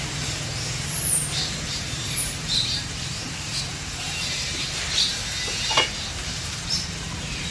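Steady low rumble of road traffic, with a few short, high bird chirps scattered through it.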